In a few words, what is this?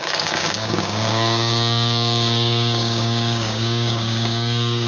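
string trimmer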